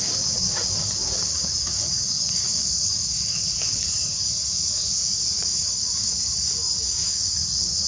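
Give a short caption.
Steady, high-pitched chorus of insects, with a low rumble underneath and a few sharp ticks scattered through.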